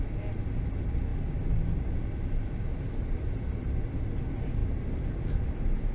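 Steady low rumble of a car driving along a highway, heard from inside the cabin: engine and tyre noise on the road.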